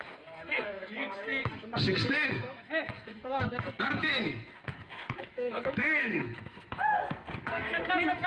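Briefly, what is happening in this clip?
Several voices shouting and calling out over a basketball game, with a few short thuds of the ball being dribbled on a concrete court.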